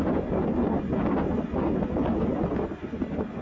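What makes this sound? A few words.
motorcycle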